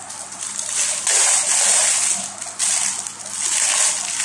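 Thin plastic film crinkling and rustling as burger patties are peeled off their plastic separator sheets. It comes in several bursts, the loudest about a second in.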